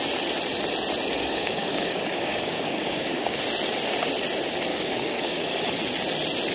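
Sausages sizzling in a frying pan on an Alocs gas camping stove, over the burner's steady hiss.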